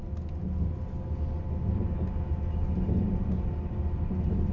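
Steady low rumble of a moving vehicle, with a faint steady hum of several tones above it.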